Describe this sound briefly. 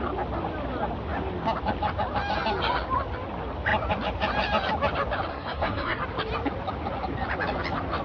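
A flock of greylag geese honking, with many short calls overlapping throughout, in a mixed waterbird flock with gulls and ducks.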